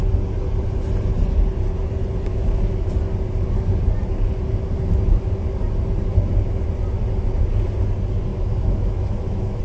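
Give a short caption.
Passenger train carriage running along the rails at speed, heard from inside: a heavy rumble with a steady hum.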